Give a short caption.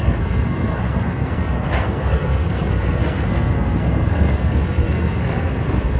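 Intermodal freight train of truck trailers on spine cars rolling past close by: a loud, steady rumble of steel wheels on the rails, with a few sharp clicks here and there.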